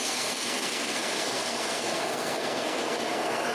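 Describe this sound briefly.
A 923 series Doctor Yellow Shinkansen pulling out of the platform, its cars running past with a steady rumble as it gathers speed.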